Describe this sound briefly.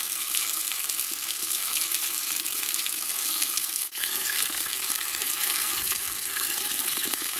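Rainwater runoff in a ravine, small streams pouring and splashing over rock in a steady hiss of falling water.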